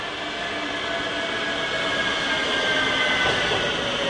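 Train running on rails, growing louder, with a faint high squeal from the wheels that slowly slides down in pitch.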